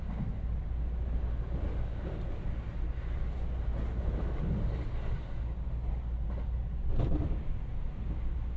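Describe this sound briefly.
Steady low rumble of a JR West 225-series electric train running at speed, heard from inside the passenger car.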